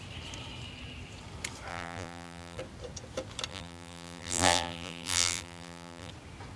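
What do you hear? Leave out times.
Hand ratchet clicking in short bursts as the brake caliper guide pin bolts are run in.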